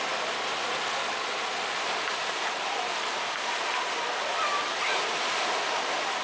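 Water pouring steadily from the outlets of several tube water slides into a splash pool: a continuous rushing splash.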